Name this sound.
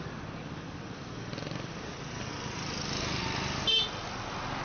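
motorcycle traffic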